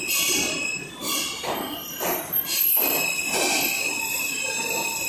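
New York City subway train moving past along an underground platform: a steady high-pitched wheel squeal over a regular clatter of wheels on the rails, the squeal fading out near the end.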